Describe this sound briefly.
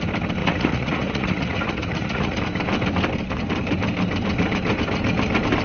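A sailing yacht's inboard diesel engine running steadily at low revs while the boat manoeuvres slowly into its berth.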